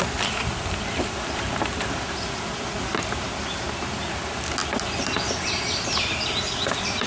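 Swarm of honey bees buzzing steadily around an opened log hive, with a few sharp clicks scattered through it.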